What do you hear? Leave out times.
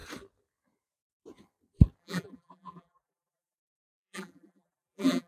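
Knife blade cutting through a cardboard Pringles tube: a long irregular series of short scraping and crunching strokes with brief pauses between them.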